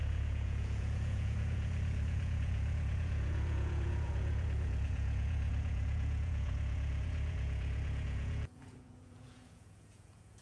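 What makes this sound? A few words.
loader engine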